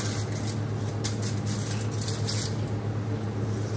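Steady low hum with a few faint, brief rustles of hands handling something.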